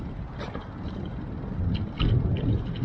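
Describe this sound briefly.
Bicycle riding noise picked up by a bike-mounted action camera: a continuous low rumble with uneven swells and occasional sharp knocks and rattles.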